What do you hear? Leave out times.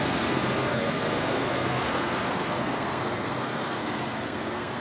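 Union Pacific double-stack container train rolling past.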